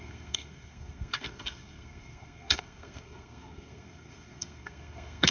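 Steel spade blade striking and chopping into packed soil and tree roots: several sharp, separate hits, the loudest about two and a half seconds in and another just before the end.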